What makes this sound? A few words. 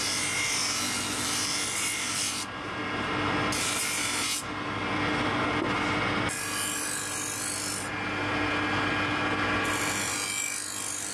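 sanding wheel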